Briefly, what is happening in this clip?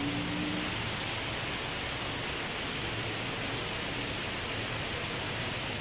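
Torrential rain pouring steadily onto the street and pavement, a dense, even hiss. Passing road traffic sounds low underneath at times during the first two-thirds.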